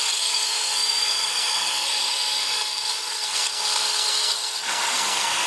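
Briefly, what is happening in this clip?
A few scattered clicks and knocks.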